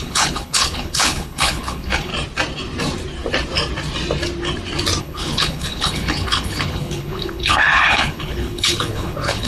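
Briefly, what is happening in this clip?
Close-up wet chewing and lip smacking of a person eating chicken and rice by hand, with many sharp mouth clicks throughout.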